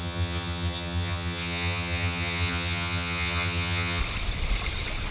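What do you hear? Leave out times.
Steady hiss of moving pool water with a low wind rumble on the microphone.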